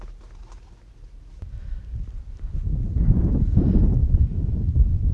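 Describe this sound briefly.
Footsteps on a dirt coast path.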